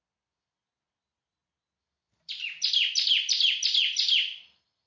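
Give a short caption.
Caged bar-winged prinia (ciblek) singing loudly.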